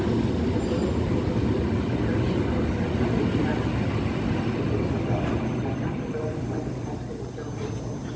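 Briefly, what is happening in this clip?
Polish EN57 electric multiple unit, two units coupled, pulling into the platform and slowing to a stop. The running noise grows louder as it nears.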